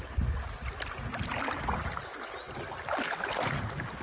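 River water rushing and splashing around a small drifting boat as it passes through a shallow riffle, with a couple of louder splashes about three seconds in.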